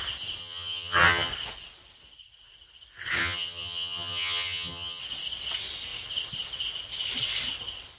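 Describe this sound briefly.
Crickets chirping steadily through a CCTV camera's microphone: a constant high trill, with short groups of higher chirps now and then. Irregular bursts of rustling noise come and go.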